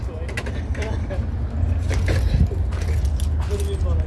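Outdoor background: a steady low rumble with faint scattered clicks and clinks, and a faint voice now and then.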